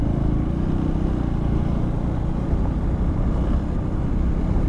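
Motorcycle engine running steadily while riding, with wind noise over the microphone.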